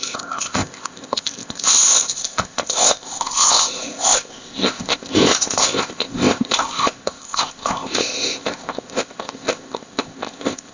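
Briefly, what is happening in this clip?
Close-miked eating of crisp fried sabudana papad: a run of sharp crunches and chewing.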